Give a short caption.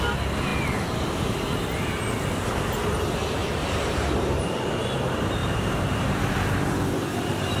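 Busy road traffic, engines running.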